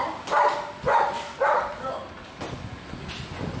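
A dog barking: four barks about two a second, a pause, then another bark near the end.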